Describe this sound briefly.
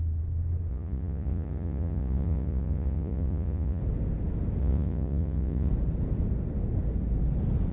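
Mini Cooper S Roadster's turbocharged four-cylinder engine revving up as the car pulls away.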